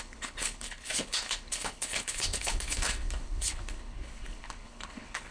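A tarot deck being shuffled by hand: a quick run of crisp card clicks and flutters, busiest for the first three seconds, then thinning out and fading away.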